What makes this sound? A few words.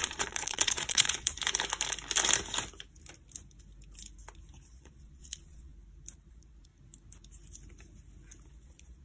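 plastic bag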